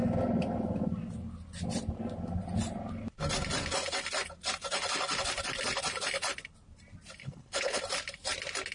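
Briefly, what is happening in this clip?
Carrot being grated on a stainless-steel hand grater.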